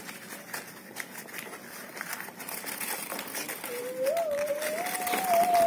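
Brown paper wrapping crinkling and rustling as it is unfolded by hand from around a small bird. In the last two seconds a clear, wavering single tone comes in over the rustling.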